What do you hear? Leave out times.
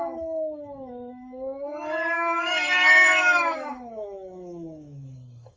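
Domestic cat caterwauling.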